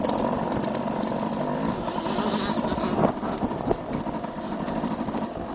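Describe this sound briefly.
Suzuki RM250 single-cylinder two-stroke motocross engine, heard on board, revving up and down as the bike is ridden hard, with scattered sharp knocks.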